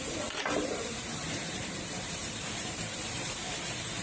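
Spice masala sizzling steadily in a hot aluminium kadhai as ground soya chunks are tipped in from a metal plate. Two sharp clinks, about half a second in and near the end, as the plate knocks the pan.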